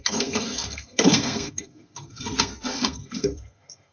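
A metal spoon scraping and stirring sugar-coated paneer cubes and loose crystallised sugar around a nonstick frying pan, in several short strokes that stop shortly before the end.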